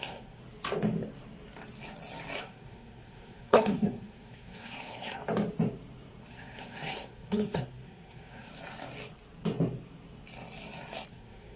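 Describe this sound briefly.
Steel ladle scooping Kashmiri pink tea from a steel pan and pouring it back from a height to aerate it: repeated irregular metal clinks of ladle on pan with short splashes of the pouring tea.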